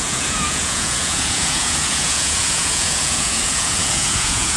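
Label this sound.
stream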